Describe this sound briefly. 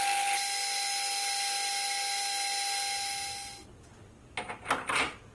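Hafco metal lathe running with a steady whine while a boring bar counterbores a 1045 steel sleeve.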